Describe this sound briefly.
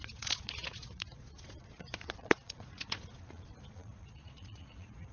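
Digging by hand in stony soil under dry leaves.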